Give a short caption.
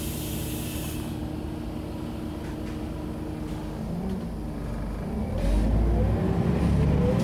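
Inside a Scania OmniCity city bus: the engine and driveline wind down in pitch as the bus slows to a stop.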